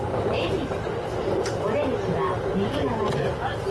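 E231 series electric train running, its steady rolling rumble heard from inside the cab, under the voice of a recorded onboard announcement.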